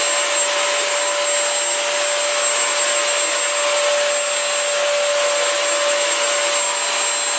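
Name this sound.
vacuum cleaner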